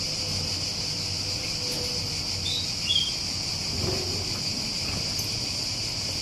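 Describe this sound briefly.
Steady, unbroken high-pitched drone of an insect chorus, with a few short, faint bird chirps now and then from the caged finches.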